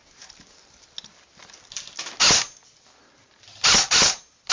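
Airsoft replica rifle firing single shots close to the microphone: one shot about halfway through, a quick pair a second and a half later, and another near the end, each loud enough to distort. Faint rustling of movement comes before the shots.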